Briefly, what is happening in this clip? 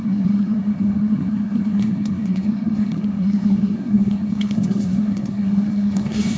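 Steady low machine hum, with faint ticks of a few brown rice kernels dropping into a metal pan of rice.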